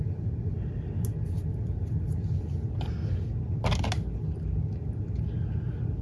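Steady low background hum, with a few brief soft rustles of paper as small cardstock letters are handled and pressed onto a card; the clearest comes a little past the middle.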